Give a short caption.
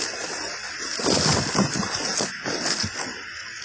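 Footsteps of leather lace-up work boots walking over dry leaves and grass on a dirt path, with a crunch and rustle at each step.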